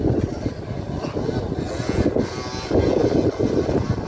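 Trail motorcycle engines revving as the bikes climb a dirt trail, heard from a distance with wind on the microphone; one engine note rises a little past the middle.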